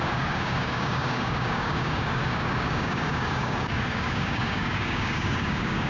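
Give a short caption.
Claas Lexion combine harvesters working a barley field: diesel engines and threshing machinery running steadily under load.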